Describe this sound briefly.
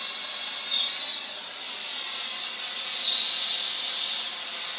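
Acetylene torch flame hissing steadily while heating a copper pipe and coupling for soldering. Over the hiss runs a high steady whistle that dips briefly in pitch a few times.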